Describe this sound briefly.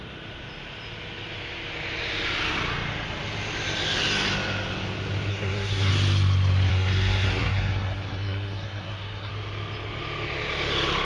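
Large motor scooters and a motorcycle riding past one after another, each engine rising and fading as it goes by, about five passes in all.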